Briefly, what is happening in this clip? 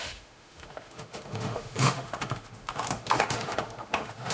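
Irregular plastic clicks, knocks and rustling as gloved hands disconnect fuel lines and work the old low-pressure fuel pump module out of a plastic fuel tank.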